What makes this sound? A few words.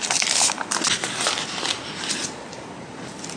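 paper packaging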